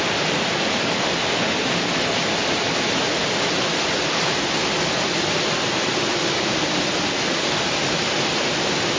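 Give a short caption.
Steady rush of a waterfall: a constant, even roar of falling water.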